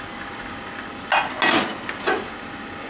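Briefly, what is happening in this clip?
Frying pan clattering against the metal grate of a gas stove as it is lifted and set back down.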